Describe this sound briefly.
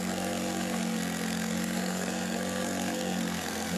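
A 1985 Ferrari 156/85 Formula 1 car's 1.5-litre twin-turbo V6 running at low revs.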